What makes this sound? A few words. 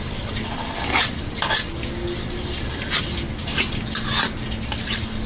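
cake making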